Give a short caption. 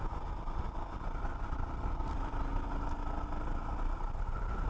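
Motorcycle riding at a steady pace, its engine running under wind noise on the rider's microphone.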